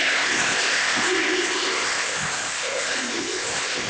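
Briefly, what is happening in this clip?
Dosa batter sizzling loudly on a hot flat griddle (tawa) as it is spread and cooks.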